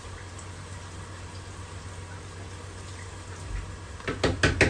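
Water from a kitchen tap splashing in a sink as something is rinsed, in a short loud burst of splashes near the end. Before it there is only a steady low hiss.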